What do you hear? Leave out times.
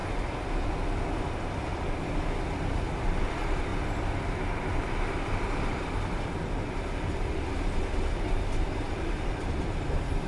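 Passenger coach rolling slowly through a station: steady running noise of wheels on the rails and the coach's running gear, heard from inside at the window.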